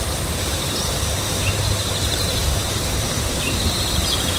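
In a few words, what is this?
outdoor ambience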